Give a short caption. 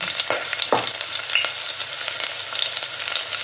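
Sliced onions and ginger-garlic paste frying in mustard oil in an aluminium pressure cooker, with a faint steady sizzle full of small crackles. A spoon stirs them a few times, scraping against the metal.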